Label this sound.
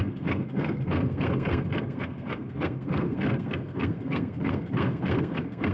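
boat engine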